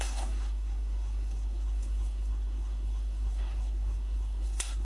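A steady low electrical hum, with a few brief scrapes and a sharper knock of a metal spoon against a metal bowl as almond cream is scooped out and spread onto pastry.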